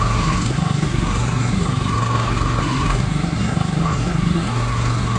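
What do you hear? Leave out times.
Small engine running steadily to power a Kranman log loader's hydraulic crane, with a high whine that fades and returns several times as the crane is worked to lift logs.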